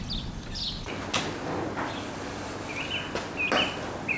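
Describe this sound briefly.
Small birds chirping.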